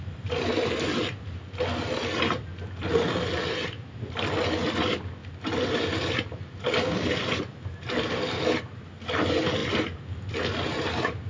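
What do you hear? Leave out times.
Hand milking.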